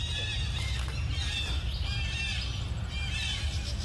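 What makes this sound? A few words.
bird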